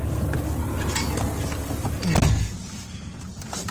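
A person getting into a pickup truck cab, with rustling and handling noises over a steady outdoor rumble, then the door slamming shut with a thud about two and a half seconds in, after which the outside noise is muffled.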